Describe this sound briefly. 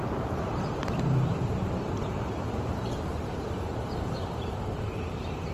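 Outdoor ambience: a steady low rumble like distant street traffic.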